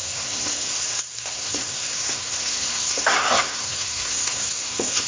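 Sliced onions frying in vegetable oil in a stainless steel pan over medium heat, a steady sizzle as they soften. A sharp click about half a second in and a brief scrape around two and a half seconds in.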